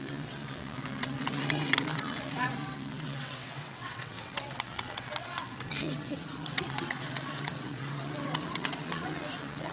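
Voices talking in the background over a steady low hum, with scattered sharp plastic clicks and knocks from a push-button boxing-robot toy as its two robots are made to punch.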